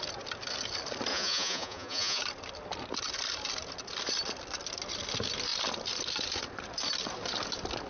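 Steel Maggi Trak snow chains clinking and jangling as they are handled and folded up, an irregular rattle of metal links with short pauses.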